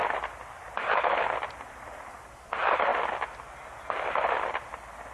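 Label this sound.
bang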